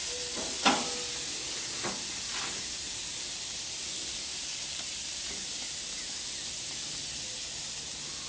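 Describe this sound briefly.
Raw hamburger patties sizzling on a hot gas grill's grate, a steady hiss.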